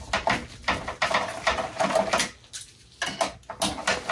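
Screwdriver backing out the screws on a graphics card's mounting bracket in a PC case: a run of faint, quick, irregular metal clicks, with a short pause about two and a half seconds in.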